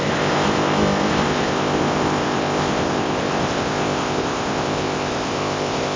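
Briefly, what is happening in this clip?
Steady, loud rush of whitewater pouring over a steep waterfall and churning in the pool below.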